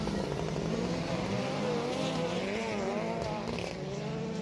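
Several autocross race cars racing close together on a dirt track, their engines revving up and down as they brake, turn and accelerate through the corners.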